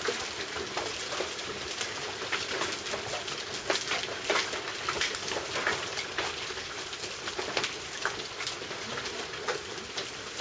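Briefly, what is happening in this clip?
Hail and rain coming down hard: a steady hiss of rain dotted with many sharp ticks of hailstones striking hard surfaces.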